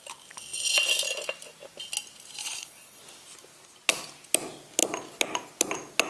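Whole spices rattling and clinking as they are tipped off a steel plate into a stone mortar. About three and a half seconds in, a stone pestle starts pounding them in a steady rhythm of two to three strikes a second, crushing cinnamon, cloves and pepper coarsely for a pulao masala.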